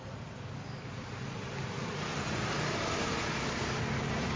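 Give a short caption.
Road traffic.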